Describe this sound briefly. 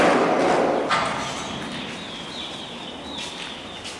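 Farm livestock.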